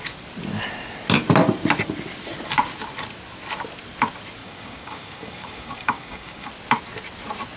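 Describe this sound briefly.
Scattered light clicks and taps of small screws and plastic chassis parts on a Traxxas Rustler 4x4 RC truck being handled.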